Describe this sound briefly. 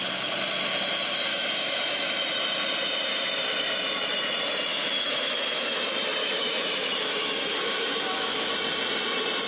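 Ford Fiesta ST's 1.5-litre turbo three-cylinder running on a rolling-road dyno, together with the dyno's cooling fan: a steady drone with a whine that slowly rises and falls in pitch.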